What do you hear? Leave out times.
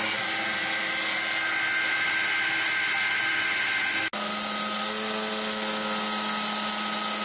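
Terco CNC 45 milling machine cutting aluminium plate, its spindle running steadily under a high hiss.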